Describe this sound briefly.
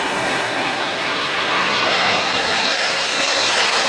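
Airbus A330-300 jet airliner passing low overhead on final approach, its twin turbofan engines at approach power.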